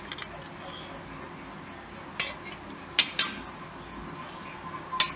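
A metal spoon clinks against a stainless-steel plate as it scoops up coated raw chicken pieces. The clinks are short and sharp and spread out, and the loudest pair comes about three seconds in.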